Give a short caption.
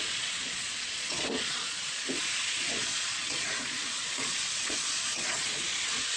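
Mashed olive chutney with spices and sugar frying in mustard oil in a metal kadai, with a steady sizzle.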